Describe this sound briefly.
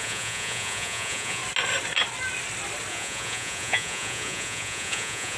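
Pork adobo simmering in a wok, a steady sizzling hiss, as cut yard-long beans (sitaw) are added.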